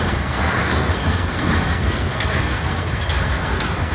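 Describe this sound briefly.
Freight train cars (wrapped-lumber flatcars, boxcars and covered hoppers) rolling past close by: a steady, deep rumble of steel wheels on rail.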